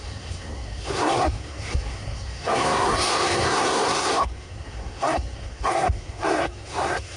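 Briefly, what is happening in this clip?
Henry cylinder vacuum cleaner running, its suction rushing louder and softer as the nozzle is worked over the car's leather seat.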